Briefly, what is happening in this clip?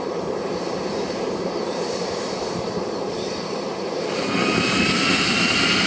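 Small gas-turbine engine of an RC model Hughes 500E helicopter running with its rotor turning.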